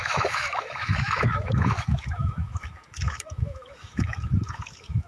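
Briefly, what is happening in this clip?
Shallow river water sloshing and splashing as people wade and work their hands in the sandy riverbed.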